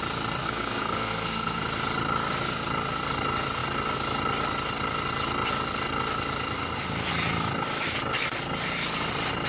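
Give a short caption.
Airbrush spraying Cerakote, a steady hiss of compressed air with many brief breaks as the trigger is eased off and on. A steady low hum runs underneath.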